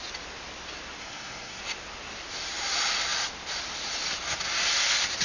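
Hands rubbing and smoothing grille cloth flat onto an aluminium accordion grille to set it in super glue. The soft brushing comes in several strokes, starting a couple of seconds in.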